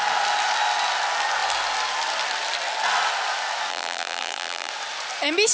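Large audience applauding, the clapping slowly dying down. A voice starts speaking just before the end.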